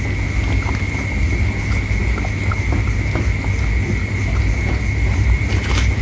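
A dog eating soft rice from a hand-held bowl: irregular small wet chewing and lapping clicks, over a steady high-pitched whine.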